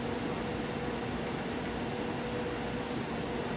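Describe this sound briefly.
Steady whir of the powered-up IBM 1401 mainframe and its vacuum-column tape drives, with fans and blowers running and a steady low hum over the rushing noise.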